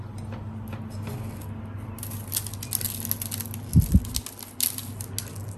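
Flaky salt sprinkled by hand over halved cherry tomatoes on a parchment-lined baking tray: faint scattered ticks and patter of falling flakes over a low steady hum. Two dull low thumps come about three and a half seconds in.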